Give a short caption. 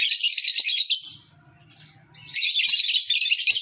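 Caged lovebird doing its ngekek.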